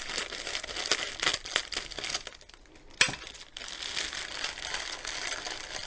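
Scissors snipping a clear plastic bag open, then the bag and the small plastic drill packets inside crinkling as they are handled, with a sharp click about three seconds in.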